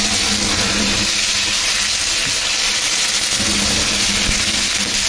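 Hot oil sizzling steadily in a small pan, frying a tempering (baghar) of whole red chillies, green chillies, mustard seeds, cumin and freshly added curry leaves.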